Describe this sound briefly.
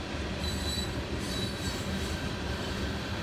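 Covered hopper cars of a freight grain train rolling past: a steady rumble and clatter of steel wheels on the rails, with thin high squealing over it.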